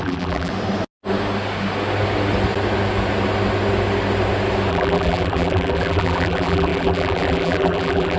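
Steady electric hum of a ventilation fan running, a low even drone with no rhythm, cutting out briefly about half a second in.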